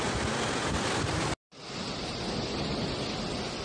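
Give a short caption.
Fast-flowing floodwater rushing through a street, a dense steady noise.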